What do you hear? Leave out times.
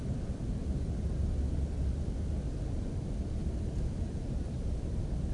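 Steady low rumble of wind buffeting the microphone, with no distinct events.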